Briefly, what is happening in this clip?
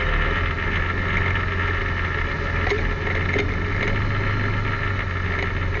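ATV engine running steadily at trail speed, heard from the riding machine itself, with a few sharp knocks as it jolts over the rough trail.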